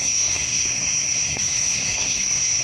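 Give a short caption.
Steady night chorus of crickets and other insects, a continuous high shrill in two pitches.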